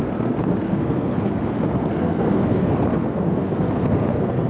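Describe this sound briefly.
Steady rush of air over a Parrot Disco fixed-wing drone gliding with its motor stopped, heard on its onboard microphone as wind noise, with no motor sound.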